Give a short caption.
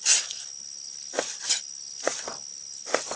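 Knife cutting sirloin tip steak into large bite-sized pieces on a cutting board.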